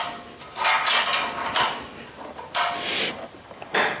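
A 13/16-inch wrench clinking on a bolt head as the bolt is tightened a turn at a time, each clink ringing briefly. The bolt presses the hydraulic valve body into the pump casting.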